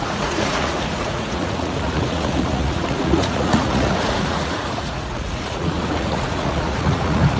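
A steady rushing hiss, with a few light clinks of glass kitchenware as glasses of melted ghee and a glass bowl are handled, around three and a half seconds in and again near the end.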